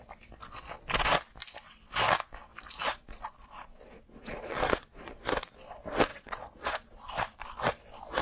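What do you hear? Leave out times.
Close-miked biting and chewing of ice: a dense, irregular run of crisp crunches.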